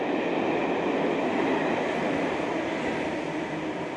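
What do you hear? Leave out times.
Class 67 diesel locomotives hauling Pullman coaches pass through the station.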